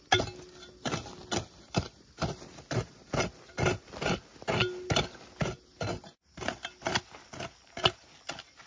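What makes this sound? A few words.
hoe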